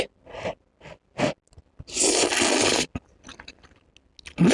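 Close-mic eating of spicy instant noodles: a few short wet mouth clicks, then a long noisy slurp of noodles about two seconds in, and another slurp near the end.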